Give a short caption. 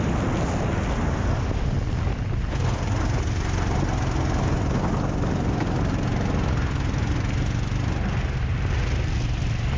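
Go-kart engine running hard at racing speed, heard from a camera mounted on the kart, loud and steady, with its note dipping briefly a few times.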